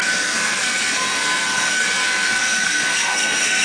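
Metal lathe running with the tool cutting the turning steel workpiece, a steady machining noise with a steady high tone from the cut that fades about three seconds in.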